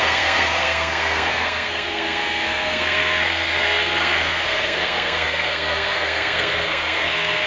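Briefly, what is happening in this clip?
Takeuchi TB250 mini excavator's diesel engine running steadily, with its hydraulics working the boom, arm and tilting bucket.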